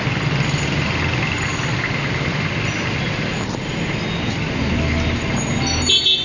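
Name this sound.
car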